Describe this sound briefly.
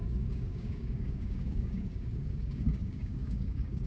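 Car engine and road noise heard from inside the cabin: a steady low rumble as the car drives over a rough, muddy dirt road.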